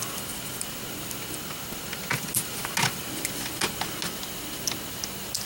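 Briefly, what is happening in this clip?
LEGO plastic pieces clicking and tapping as small transparent flame elements are handled and pressed onto the bike.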